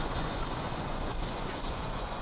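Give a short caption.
Simulated truck engine rumble played through the onboard Sony SRS-XB10 speakers of an RC Ford Super Duty truck as it drives.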